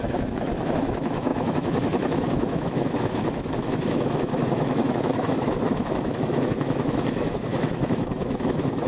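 Helicopter hovering overhead during a hoist: rotor blades chopping rapidly and steadily over a continuous rush of engine and downwash noise.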